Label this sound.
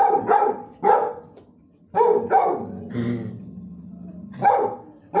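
dog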